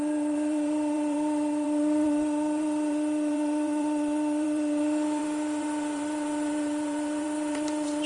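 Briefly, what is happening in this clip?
Steady electric hum of a 100-ton hydraulic press's pump motor.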